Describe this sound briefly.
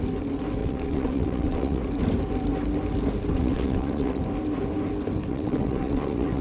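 Wind and road noise picked up by a bicycle-mounted camera on a road bike moving at about 16 to 26 mph: a steady rushing drone.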